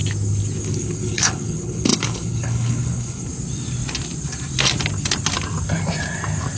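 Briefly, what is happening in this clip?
Scattered metallic clicks, taps and clinks of hand tools and parts on a tractor's brake linkage, irregular and spread through the stretch. A steady high insect drone runs underneath.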